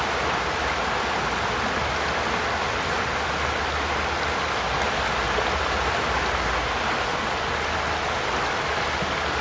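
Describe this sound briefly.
The Boise River in spring flow, rushing steadily over a shallow riffle and a submerged log: a constant, even hiss of moving water.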